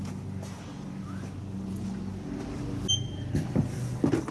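A steady low machine hum, then a sharp metallic click with a short ring about three seconds in and a few knocks near the end as a door is opened.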